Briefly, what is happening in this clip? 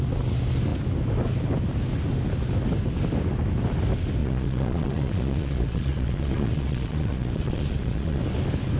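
Wind buffeting the microphone and sea waves washing around a small fishing boat, over a steady low hum.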